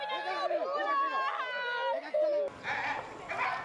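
Several women's voices crying out in wavering, drawn-out wails. About two and a half seconds in they cut off abruptly, giving way to an even outdoor hiss with one sharp click near the end.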